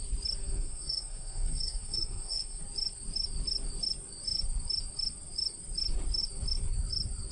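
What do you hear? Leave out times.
Insects calling.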